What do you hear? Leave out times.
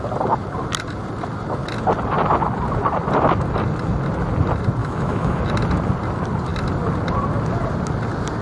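City street traffic noise heard while moving along the road.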